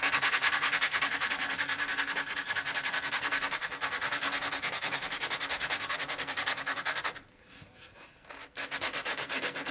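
Hand sanding with folded 120-grit sandpaper on a wooden chair back rail: quick back-and-forth rubbing strokes, smoothing a repaired spot just levelled with a spokeshave. The strokes stop for about a second and a half near the end, then start again.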